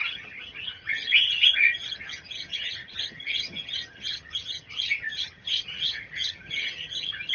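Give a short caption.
Red-whiskered bulbul nestlings begging at the nest as the parents feed them.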